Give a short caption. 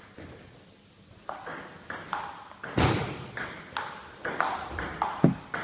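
Table tennis rally: the ball clicking sharply off the rubber bats and the table in quick alternation, with the clicks echoing around a large hall. A few slower bounces come first.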